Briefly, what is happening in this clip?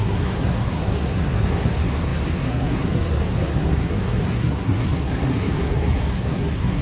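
A procession of motorcycles pulling out one after another and riding past: a steady low engine rumble, with engine notes rising in pitch as bikes accelerate away.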